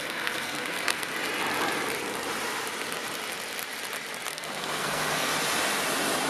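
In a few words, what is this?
crossing bell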